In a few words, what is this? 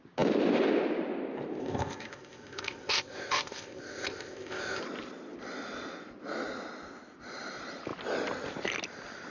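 rifle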